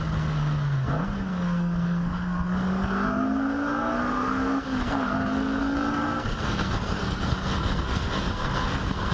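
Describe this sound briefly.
Car engine heard from a camera mounted on the car's bodywork, rising in pitch under acceleration with quick drops at the gear changes, holding a steady note for long stretches.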